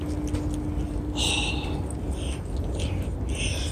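Steady low hum of a powered factory building with a faint steady tone that fades out about halfway through, and a few soft scuffing footsteps on a concrete floor.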